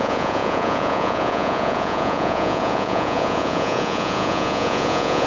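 Steady, even rushing noise of outdoor city ambience, with no distinct events.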